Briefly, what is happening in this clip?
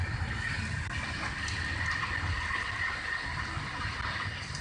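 Passenger train running at speed, heard from inside the carriage: a steady low rumble of wheels on track, with a faint steady high whine above it.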